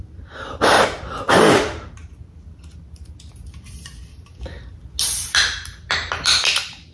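Aluminium energy-drink can being opened by its ring-pull: the tab clicks, then cracks open with a sharp pop and a short hiss of escaping carbonation, followed by more clicks as the tab is worked back.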